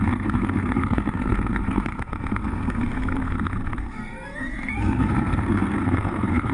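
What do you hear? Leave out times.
RC model P-47 Thunderbolt's motor and propeller running at high throttle, heard close up from a camera mounted on the plane.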